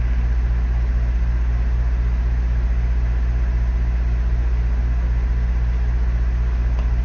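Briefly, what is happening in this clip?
Steady low electrical hum at an even level.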